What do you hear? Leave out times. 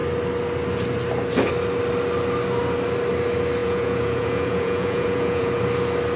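Steady machine hum with one steady tone running through it, typical of kitchen appliances running.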